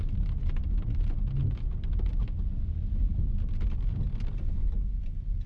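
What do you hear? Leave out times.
Inside a moving car in the rain: a steady low engine and road rumble, with rain hitting the windshield and roof and a few scattered knocks.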